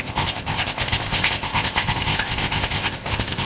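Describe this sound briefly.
Classic cars' engines running as they drive slowly past one after another.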